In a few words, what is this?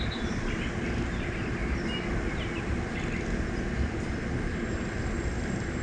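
outdoor ambience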